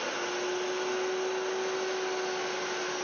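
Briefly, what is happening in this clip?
Corded circular saw ripping a sheet of plywood: a few short knocks.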